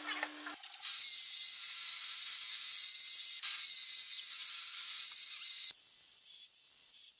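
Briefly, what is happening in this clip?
Table saw cutting slots into a wooden post, heard as a thin steady hiss with a rattle, in stretches that change abruptly several times. A brief different sound with a steady hum comes first.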